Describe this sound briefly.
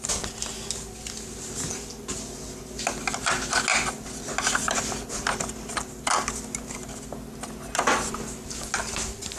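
Light, irregular clicks and knocks of crayons and colour pencils being handled and put back into a plastic art case.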